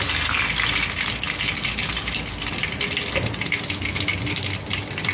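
Batter-coated banana pieces deep-frying in hot oil in a small pan, with a steady sizzle full of fine crackles.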